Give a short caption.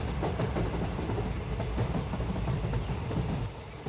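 Toy trains running on a plastic track layout, their wheels clattering over the rail joints with a motor whir.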